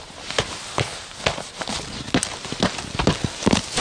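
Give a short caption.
Boots crunching on frozen snow.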